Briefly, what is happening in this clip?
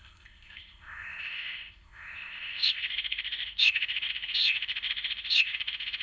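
A dense chorus of frogs calling.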